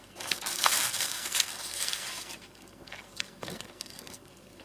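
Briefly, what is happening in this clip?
Close-up sounds of someone eating pecel, a vegetable salad in thick peanut sauce.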